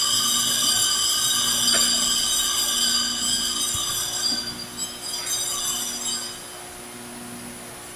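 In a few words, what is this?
bell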